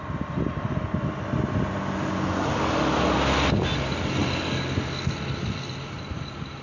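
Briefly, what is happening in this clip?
A motor vehicle passing close by, off camera.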